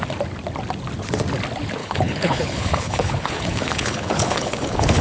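Small waves lapping and slapping against the hull of a bass boat, with many short clicks and knocks throughout and the sound swelling a little near the end.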